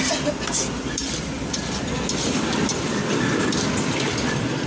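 Chicken pieces sizzling as they are stir-fried in a metal kadai, with a metal spatula scraping and clicking against the pan as it stirs.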